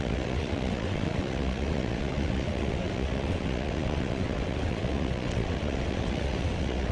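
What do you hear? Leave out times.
Steady rush of water pouring through a dam's open spillway gates and churning in the tailwater below.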